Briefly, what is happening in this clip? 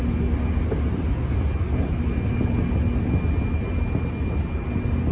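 Hankyu 7300 series electric train heard from inside the passenger car while running at speed: a steady rumble of wheels on rail under a faint steady whine.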